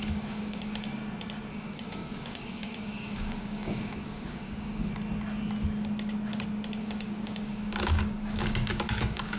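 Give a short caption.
Computer keyboard keys and mouse buttons clicking irregularly while the user works in 3D modelling software, with a steady low electrical hum underneath.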